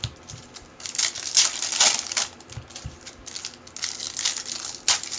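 Bowman Chrome baseball card pack wrappers crinkling and cards rustling and sliding against each other as they are handled, in irregular bursts with a few sharp clicks.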